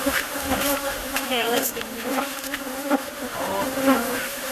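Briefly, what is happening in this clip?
A large, agitated colony of Africanized honey bees buzzing loudly around their exposed comb, a dense, wavering drone with the pitch sliding up and down now and then as bees fly close past. The bees are stirred up by having their nest torn open.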